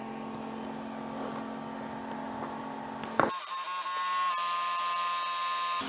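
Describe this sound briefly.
Laser engraver's air-assist blower running with a steady electric motor hum.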